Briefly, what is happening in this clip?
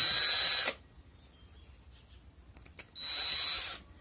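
Cordless drill running with a steady whine as a 7/32-inch bit enlarges a pilot hole in the thin metal of a tomato paste can.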